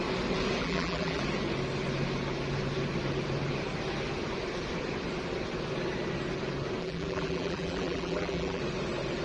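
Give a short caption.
Steady hum of big coach buses idling with their air-conditioning running.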